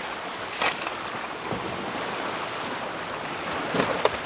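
Small waves washing onto a pebble shore, a steady hiss, with a few light knocks about a second in and twice near the end.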